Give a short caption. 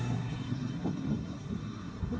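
A vehicle's steady low rumble of engine, road and wind noise while driving down a street.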